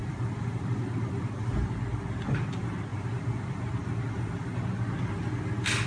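Homemade neodymium-magnet machine running, its flywheel and magnet shafts spun by a 12-volt DC starter motor, giving a steady low hum. About five and a half seconds in, a short sharp hiss.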